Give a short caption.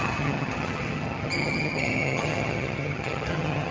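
Badminton play on an indoor court: a racket striking the shuttlecock and several short squeaks of shoes on the court mat, over a steady rumble of hall noise.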